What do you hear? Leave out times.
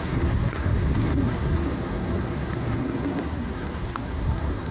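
Rain falling.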